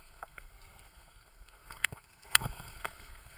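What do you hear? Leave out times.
Downhill mountain bike rattling and clattering over a rough dirt trail, with the rumble of tyres on dirt and wind on the microphone.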